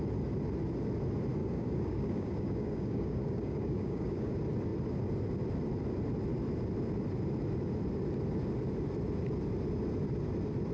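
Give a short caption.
Steady in-flight cabin noise inside an Airbus A220-300 airliner: a constant low rush from its Pratt & Whitney PW1500G geared turbofan engines and the air streaming past, with faint steady tones above it.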